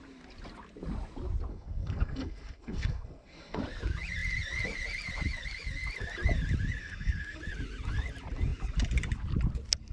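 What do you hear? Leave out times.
Water lapping and slapping against a small drifting boat's hull, with wind on the microphone and scattered knocks from handling the rod.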